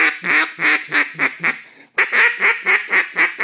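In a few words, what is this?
duck call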